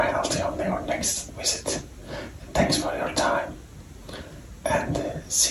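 Soft whispering in short phrases with pauses between them.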